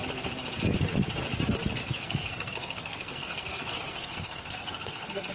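Steady mechanical whirring rattle of a four-seat pedal surrey bike's chain and wheels rolling along a paved path, with a few louder bumps about half a second in.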